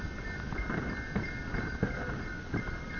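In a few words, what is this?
harness bell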